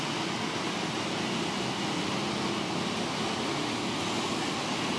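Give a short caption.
City road traffic running past below: a steady mix of car, motorbike and bus engines and tyres.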